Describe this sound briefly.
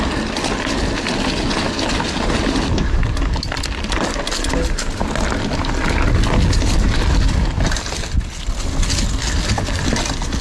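Mountain bike riding over a forest trail.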